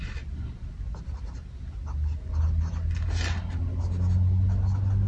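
Medium-nib Pelikan M400 fountain pen writing on lined paper on a clipboard: soft scratches of the nib on the paper. A low steady hum underneath grows louder about halfway through.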